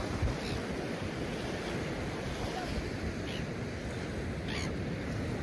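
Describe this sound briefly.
Ocean surf breaking and washing up a sandy beach, a steady rushing noise, with wind buffeting the microphone.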